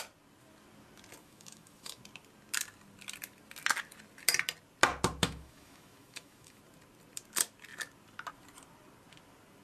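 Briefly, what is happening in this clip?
Raw eggs being cracked against a ceramic bowl and broken open: scattered sharp taps and shell crackles.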